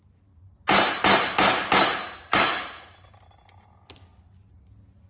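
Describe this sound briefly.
Steel hammer striking copper rivets to set them through thick leather: sharp, ringing metallic blows in three quick bursts of about five, three and six strikes.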